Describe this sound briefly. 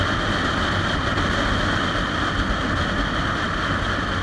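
Cruiser motorcycle cruising at a steady speed, heard from a handlebar-mounted camera: a low engine drone under constant wind rush on the microphone.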